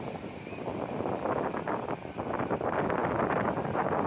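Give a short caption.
Wind buffeting the microphone: a loud, continuous rushing noise that swells and dips irregularly, over the wash of breaking ocean surf.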